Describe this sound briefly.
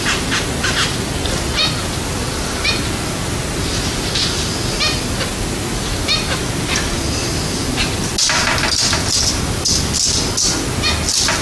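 Pet finches calling.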